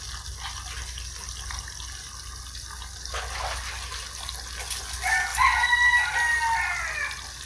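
Jackfruit wedges frying in a pan of oil with a soft, steady sizzle. About four and a half seconds in, a rooster crows once: one long call that falls away at the end.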